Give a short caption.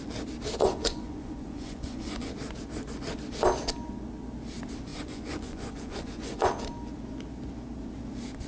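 Serrated knife sawing through a lemon into thin slices, a faint rasp, with a sharp tap of the blade on the cutting board as each slice comes free.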